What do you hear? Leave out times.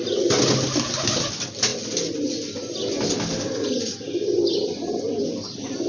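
Domestic pigeons cooing continually in low, pulsing phrases, broken several times by short noisy bursts.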